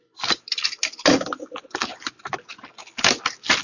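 Plastic shrink wrap being slit and torn off a sealed trading-card box: irregular crinkling and crackling, loudest about a second in and again near the end.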